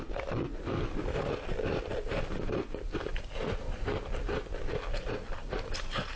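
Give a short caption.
Close-miked biting and chewing of foam ice: a dense run of crisp crunches and crackles.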